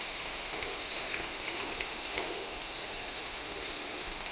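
Cheetos-crumb-coated chicken pieces deep-frying in hot oil: a steady sizzle with fine crackling.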